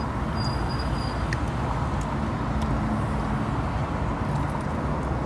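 Steady low vehicle rumble heard from inside a car, with a few faint clicks.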